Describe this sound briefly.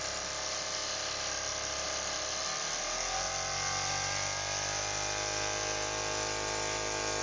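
Small brass single-cylinder oscillating model steam engine running fast with a steady whirring hum.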